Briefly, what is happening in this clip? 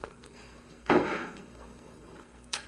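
Close-miked mouth sounds of eating braised pig feet by hand: soft, wet chewing and small smacks.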